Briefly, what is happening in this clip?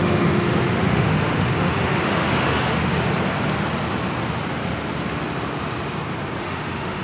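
Road traffic: a steady hum of vehicles.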